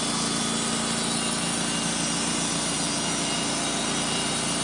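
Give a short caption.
Wood-Mizer portable band sawmill running steadily, its band blade cutting lengthwise through a maple log.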